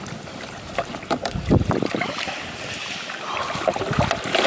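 Shallow floodwater sloshing and splashing around people wading and working a weed-choked net, with scattered small knocks and the rustle of wet grass.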